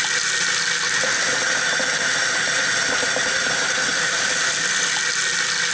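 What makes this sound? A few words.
shower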